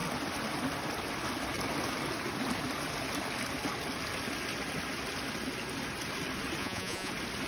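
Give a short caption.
Shallow rocky creek rushing over and between stones: a steady wash of flowing water.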